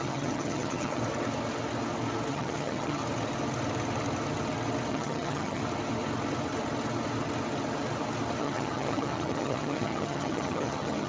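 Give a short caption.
Logan metal lathe running steadily while a carbide insert takes an interrupted cut along a spinning Monel trumpet piston.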